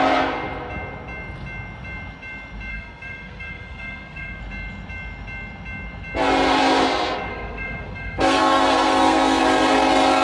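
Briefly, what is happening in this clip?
Union Pacific diesel locomotive air horn blowing the grade-crossing signal: long, long, short.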